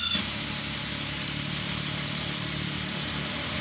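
Makita 40V XGT cordless impact drivers driving long timber screws. A high motor whine gives way, about a third of a second in, to continuous rapid hammering from the impact mechanism as the screws bite into the wood under load.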